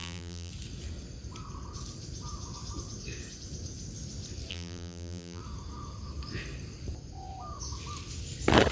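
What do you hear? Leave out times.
Birds calling.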